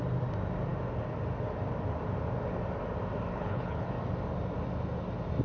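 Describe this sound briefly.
BNSF freight train's diesel locomotives approaching with a steady low rumble that slowly grows louder.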